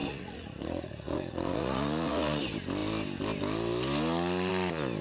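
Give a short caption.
Honda CRF 230 dirt bike's single-cylinder four-stroke engine revving up and down under load while climbing a steep grassy hill, with about six surges of throttle.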